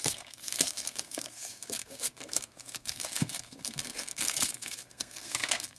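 Scissors snipping through a plastic poly mailer bag, the thin plastic crinkling and rustling as it is cut and handled, in a run of quick, irregular snaps.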